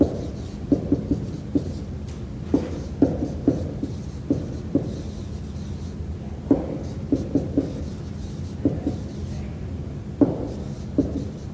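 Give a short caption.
Dry-erase marker writing on a whiteboard: a run of short, irregular strokes and taps as letters are formed, over a steady low hum.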